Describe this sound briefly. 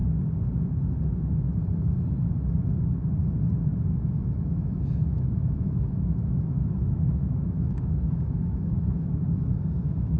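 Steady low rumble inside an Airbus A330's cabin on approach with flaps extended: engine and airflow noise. A few faint ticks scattered through it.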